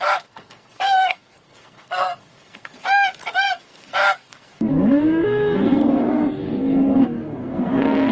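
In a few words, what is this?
goose and cows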